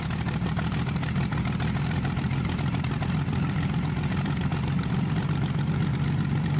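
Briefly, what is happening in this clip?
Packard Bentley's 42-litre water-cooled V12 engine running at a deep, steady idle.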